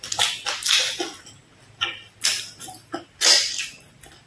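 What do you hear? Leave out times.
Close-miked chewing and mouth sounds of a person eating stir-fried fish with ginger and rice.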